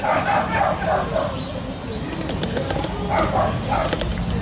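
A small dog yapping in short, quick runs of barks, a few seconds apart.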